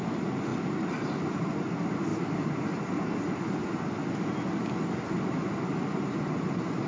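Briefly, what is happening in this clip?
Steady noise of a jet airliner heard from inside the passenger cabin, the engines and the airflow over the fuselage during the descent on approach to landing.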